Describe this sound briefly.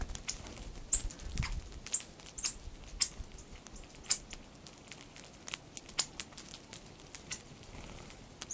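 Small birds pecking and hopping on seed close by: rapid, irregular clicks and taps of beaks and feet in the seed.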